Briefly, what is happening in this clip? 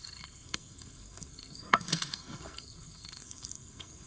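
Knife chopping on a wooden board: sharp, irregular strikes, a dozen or so, with softer scraping and handling sounds between them.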